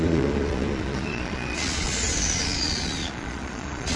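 Perth suburban electric train moving off from the platform: a steady low running rumble with air hiss, a high whine that falls in pitch about two seconds in, and a short burst of air hiss near the end.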